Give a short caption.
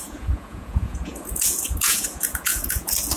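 Crisp phuchka (pani puri) shells cracking as they are broken open with fingers and bitten, a string of sharp crackles, with chewing and eating noises.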